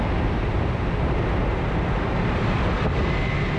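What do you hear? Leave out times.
Motorcycle being ridden in slow city traffic among other scooters: its engine and the road noise run steadily.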